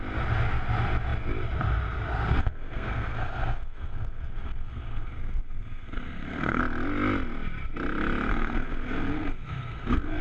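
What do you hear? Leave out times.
Honda CRF250R dirt bike's single-cylinder four-stroke engine revving up and falling back again and again under riding load, with a few sharp knocks from the bike over the bumps.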